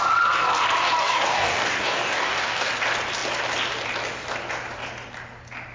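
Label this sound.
applause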